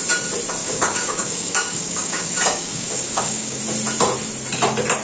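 Ridge gourd sautéing in oil in a steel kadai, a steady sizzle, with a metal spatula scraping and knocking against the pan every second or so as it is stirred.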